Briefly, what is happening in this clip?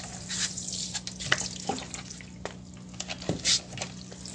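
Water pouring and splashing from a plastic watering can onto potted plants and a hard terrace floor, with drips.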